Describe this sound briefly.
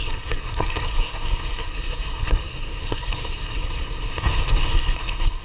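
Mountain bike ridden fast over a trail covered in dry fallen leaves: tyres crackling and rustling through the leaves over a low rumble, with scattered knocks and rattles from the bike over bumps.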